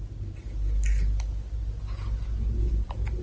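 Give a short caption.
Small plastic clicks and taps as a plastic eyeshadow palette is handled and opened.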